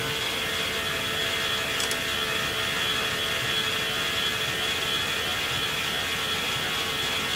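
K'nex ball lift's electric motor and plastic gears running with a steady whir, with a faint click about one and a half seconds in.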